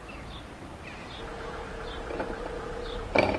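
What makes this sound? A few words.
bird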